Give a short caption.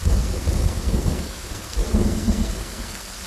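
Steady rain hiss.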